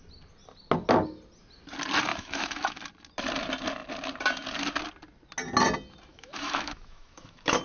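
A plastic zip-top bag crinkling and rustling as it is handled, with several sharp knocks and clinks of ice cubes and stainless steel cups.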